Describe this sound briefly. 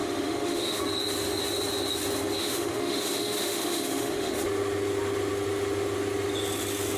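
Sieg C3 mini lathe running while its cutting tool turns a ferrocerium (ferro) rod, throwing sparks: a steady motor hum under a scraping, hissing cut, with a high squeal that comes and goes.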